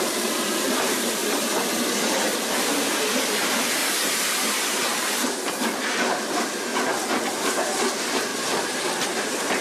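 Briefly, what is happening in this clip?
Three-cylinder Peppercorn A1 steam locomotive 60163 Tornado hissing steam.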